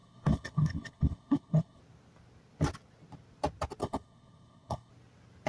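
Light, irregular clicks and knocks of a smartphone in a hard case being handled and set onto a plastic wireless charging stand, coming in short clusters.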